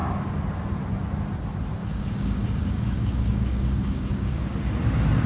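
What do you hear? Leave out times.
Steady, high-pitched chorus of singing insects in a summer field.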